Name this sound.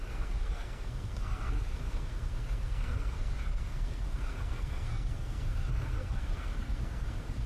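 canoe paddle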